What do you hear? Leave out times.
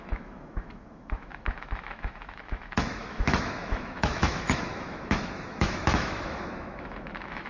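Fireworks going off.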